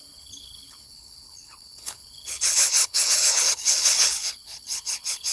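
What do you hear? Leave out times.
Crickets chirping steadily.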